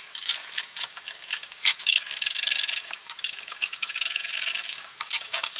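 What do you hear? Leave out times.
Tools and metal parts clicking and clinking irregularly, with scraping as a small gas engine is shifted about on a wooden workbench while its fuel tank is being loosened.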